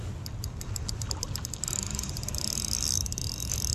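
Insects trilling in a high steady hiss, which breaks into a quick run of separate high chirps for about the first two seconds, over a low rumble.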